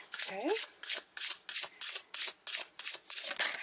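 A deck of oracle cards being shuffled by hand: a quick, even run of short swishes, about five a second.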